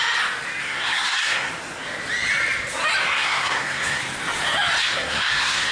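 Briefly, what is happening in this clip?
A flock of macaws squawking.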